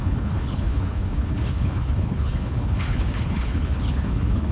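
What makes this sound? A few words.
bird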